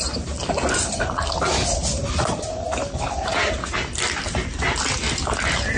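Close-up eating: wet chewing, lip smacks and sharp mouth clicks as pieces of curried meat are bitten and sucked off the bone by hand. A thin wavering high hum comes and goes under it.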